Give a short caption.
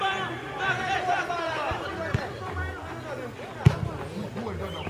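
Several voices talking over one another.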